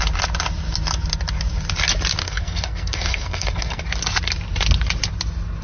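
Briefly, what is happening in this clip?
Plastic fruit-bar wrappers crinkling as they are handled and shuffled between the hands, in many irregular crackles, over a low steady hum.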